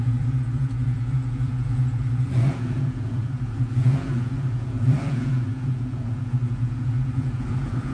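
Chevrolet 502 cubic-inch big-block V8 idling steadily, heard from inside the pickup's cab. Three short throttle blips come near the middle, about two and a half, four and five seconds in.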